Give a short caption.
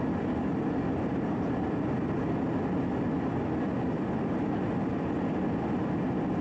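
Steady cabin noise of an Airbus A320 in flight, heard inside the passenger cabin: the CFM56 turbofan engines and rushing airflow blend into an even, deep rush with no breaks.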